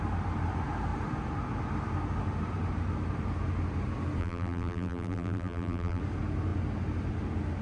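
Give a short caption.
Interior running noise of a moving Kinkisharyo P3010 light rail car: a steady low rumble of wheels on rail.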